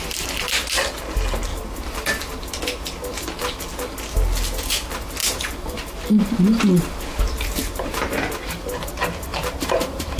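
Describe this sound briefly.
Close-miked mukbang eating sounds: crab legs and shrimp being peeled and picked apart by hand, with scattered crackles and clicks and chewing.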